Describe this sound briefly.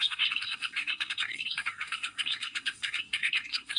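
A mix of bulbul calls — yellow-vented bulbul (trucukan), ruby-throated bulbul (kutilang emas) and black-headed bulbul (kutilang sutra) — chattering in a dense, fast stream of chirps with only a few short breaks, played as a bird-lure recording.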